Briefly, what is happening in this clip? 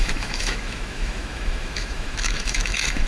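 Crunching and crackling of torn-up RV roof debris (rotted wood, sheathing and roof membrane) being broken and shifted.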